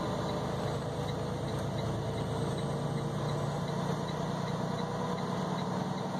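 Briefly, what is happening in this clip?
Tractor-trailer's diesel engine running as the truck drives onto the freeway, heard from inside the cab, with road noise.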